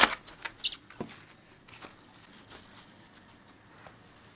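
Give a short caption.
Plastic cling film pulled off its roll and stretched over a round baking pan.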